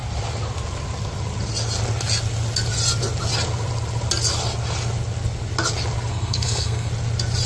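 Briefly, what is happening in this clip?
Food frying in a pan while it is stirred.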